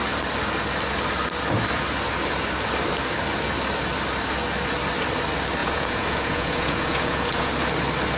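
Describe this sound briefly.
Steady rain hiss with scattered sharp drip clicks. Under it a diesel locomotive's engine runs faintly in the distance.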